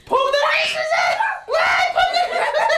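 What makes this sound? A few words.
laughter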